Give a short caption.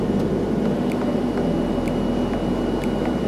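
Cabin noise of the Shanghai Maglev (a Transrapid magnetic-levitation train) cruising at about 300 km/h.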